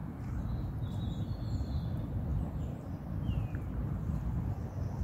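Outdoor ambience with a steady low rumbling noise and a few faint high bird calls, one a short falling chirp about three and a half seconds in.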